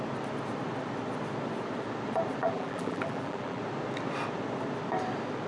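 A few short, sharp wooden knocks and clicks as cut pine pieces are pulled apart and set down against each other and the scroll saw's metal table, over a steady background hiss.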